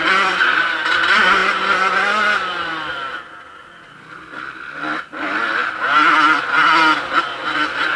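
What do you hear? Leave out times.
Yamaha YZ125 two-stroke motocross engine heard onboard, revving up and falling back again and again as the throttle is worked around the track.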